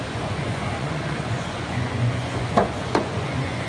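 Claw hammer levering screws set in a trailer's tin roof skin against a wooden straight edge to pull out a crease, with two sharp metallic knocks a little under half a second apart near the end. A steady low hum runs underneath.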